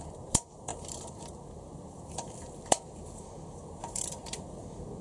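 Torque wrench and 12-point socket on ARP cylinder-head stud nuts, clicking and clinking as the wrench is fitted and pulled through the tightening sequence. There are two sharp clicks about two and a half seconds apart, with lighter metallic clinks and a brief rattle between.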